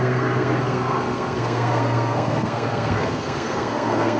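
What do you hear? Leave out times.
A steady low droning hum under a wash of noise, its pitch shifting a few times.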